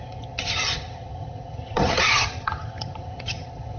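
Metal spoon scraping against a stainless steel bowl while stirring custard: a short scrape about half a second in, then a sharp clack and a longer scrape about two seconds in, with a few light taps after.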